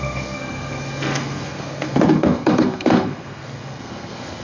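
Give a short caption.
Knocking on a door.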